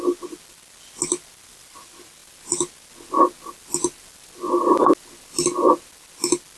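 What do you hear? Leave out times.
Computer mouse clicking: a dozen or so short, separate clicks at irregular intervals, some in quick pairs.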